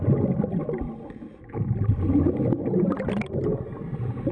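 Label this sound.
scuba bubbles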